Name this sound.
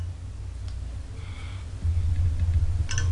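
handling noise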